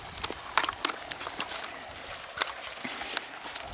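Footsteps of a person walking on dry grass and patchy snow: irregular faint crunches and clicks.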